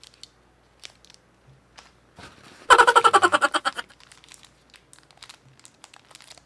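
A small plastic packet is handled and crinkles lightly, giving faint scattered ticks. Near the middle comes one loud, rapid rasping burst lasting about a second.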